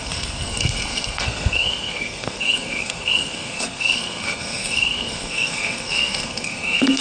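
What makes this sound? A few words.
frogs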